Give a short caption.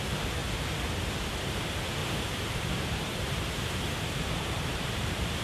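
Big waterfall pouring into a churning plunge pool: a steady, unbroken rush of falling water.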